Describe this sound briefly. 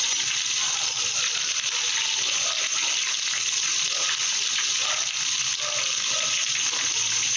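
A steady, even hiss throughout.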